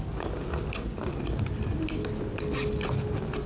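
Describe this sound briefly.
Close-miked chewing of a fried mozzarella stick, with many wet mouth clicks and smacks.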